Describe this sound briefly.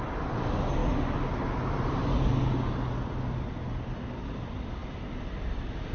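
Road traffic.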